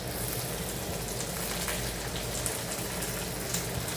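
Mustard oil sizzling steadily in a kadhai with cumin and green chillies frying in it; about a third of a second in the sizzle turns brighter and fuller as sliced onion goes into the hot oil.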